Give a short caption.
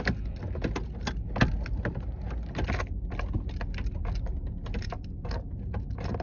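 A bunch of keys jangling and clicking in short, irregular rattles over a low steady rumble.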